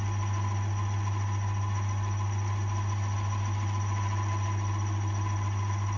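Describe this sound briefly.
AL960B mill-drill running steadily with a strong low hum, its spindle turning a boring head as the boring bar feeds into a 5/8-inch bore in a casting.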